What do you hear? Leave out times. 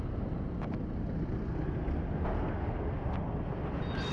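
Wind rumbling on the microphone while riding a bicycle along a road, with motor traffic around and a few light clicks.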